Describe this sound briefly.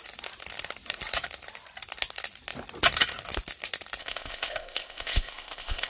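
Salted gizzard shad grilling on a wire grill over a charcoal fire, crackling and popping densely as fat and salt spit onto the hot coals.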